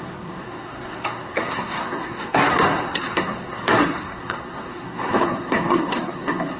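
Sheet-metal knocks and clanks as an electric heat strip kit is pushed by hand into a heat pump air handler's cabinet. A few sharp knocks start about one and a half seconds in, followed by a looser cluster of lighter knocks near the end.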